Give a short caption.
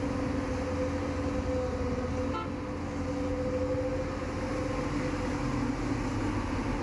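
JCB tracked excavator's diesel engine running steadily under working load with a constant pitched drone.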